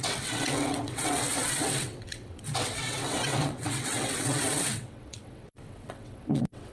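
Small electric motors of two weighted LEGO Technic cars running against each other in a tug-of-war: a steady motor and gear whir for about five seconds, dipping briefly about halfway. A single sharp knock near the end.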